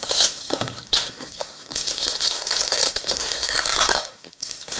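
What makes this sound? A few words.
plastic wrap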